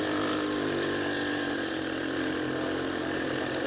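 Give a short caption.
Modified Honda C70 motorcycle engine running steadily at full throttle while climbing a hill, its pitch holding level.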